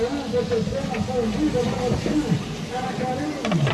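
Indistinct chatter of several people talking in the background over a steady hiss, with a single knock at the very start.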